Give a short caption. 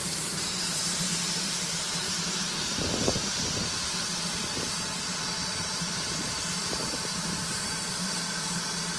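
LMS Ivatt Class 2MT 2-6-0 steam locomotive standing in steam, hissing steadily.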